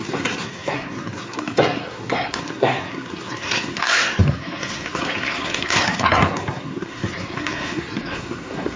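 Plastic packaging rustling and crinkling in irregular bursts as it is handled, with one dull knock about four seconds in.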